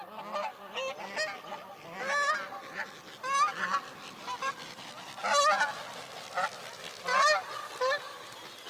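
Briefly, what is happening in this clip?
Canada geese honking.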